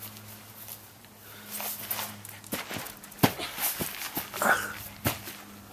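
A dog barking and whining a few times, mixed with scattered short thuds.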